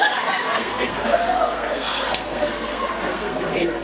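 Indistinct chatter of several voices talking at once in a large hall.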